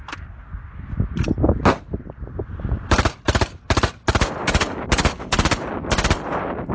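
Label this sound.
suppressed rifle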